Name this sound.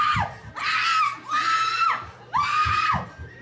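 woman screaming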